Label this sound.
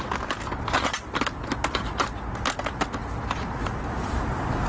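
camping table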